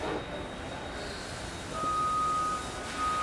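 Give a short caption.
Steady industrial shop noise of running machinery.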